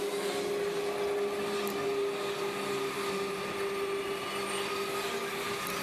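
Cyrusher Ranger fat-tyre e-bike riding along a tarmac road: a steady drone from its fat tyres and motor, with a thin whine above it that climbs slightly near the end.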